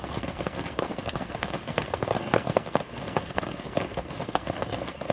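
A steady, dense crackling patter of many small irregular ticks.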